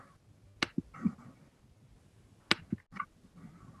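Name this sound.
clicks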